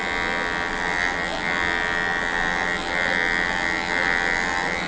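Electric hair trimmer fitted with a No. 2 clipper guard, buzzing steadily as it cuts the hair short at the back of the head. The buzz grows louder and softer in stretches of a second or so.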